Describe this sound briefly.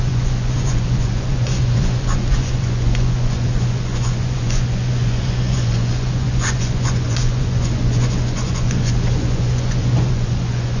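Pencil writing on paper: faint, intermittent scratching strokes and small taps as equations are written out, over a steady low electrical hum.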